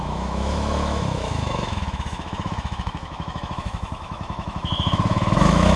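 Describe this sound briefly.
Old trials motorcycle engine running at low revs, its revs rising and falling with the throttle.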